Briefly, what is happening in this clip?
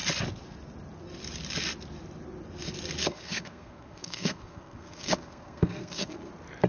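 Large cleaver chopping a pile of fresh spinach and leafy herbs on a wooden cutting board.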